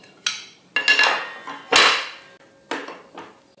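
Metal-on-metal clanks and knocks on a table saw as the blade wrench is worked on the arbor nut and the saw's parts are set back in place: a ringing clank about a second in, the loudest knock about two seconds in, and a lighter one near the end.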